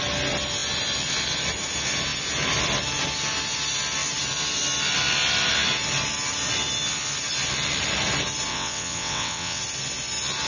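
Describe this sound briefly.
Sliding panel saw running while a plywood disc is turned by hand against the blade.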